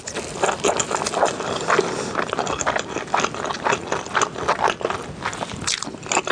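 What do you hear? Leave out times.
Close-miked eating sounds: meat bitten off oven-baked pork back ribs dipped in melted cheese and chewed, a dense run of small clicks from the mouth, with a few low bumps.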